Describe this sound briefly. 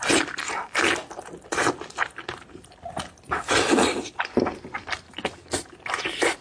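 Close-up eating sounds: a person biting and chewing meat from a spiced sheep's head, with many irregular sharp clicks and short bursts of chewing.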